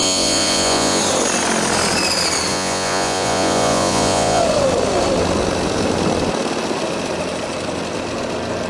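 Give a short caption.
Stretched T-Rex 600 electric RC helicopter, heard from a camera slung beneath it: the 12S electric motor and rotor run with a steady high whine over rotor wash.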